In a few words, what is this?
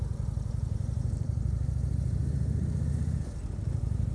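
motorcycle engine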